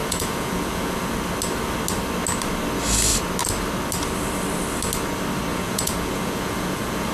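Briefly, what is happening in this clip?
Computer mouse buttons clicking while software menus are worked: about a dozen sharp, separate clicks, several in quick pairs, over a faint steady hum.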